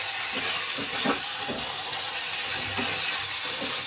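Thick vegetable and soya chunk curry sizzling in a nonstick kadai on the gas with a steady hiss, while a wooden spatula stirs it with a few soft scrapes.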